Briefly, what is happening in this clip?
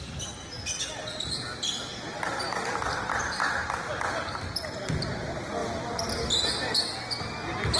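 Basketball bouncing on a gym's hardwood floor amid echoing players' and spectators' voices.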